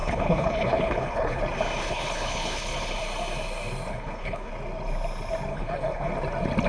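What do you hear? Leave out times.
Underwater sound of a scuba diver's regulator breathing.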